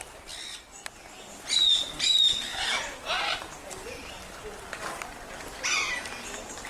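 Parrots calling: scattered short calls, the loudest two close together about one and a half to two seconds in, each with a clear high note.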